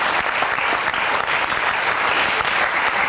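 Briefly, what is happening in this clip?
Audience applauding steadily for an award winner.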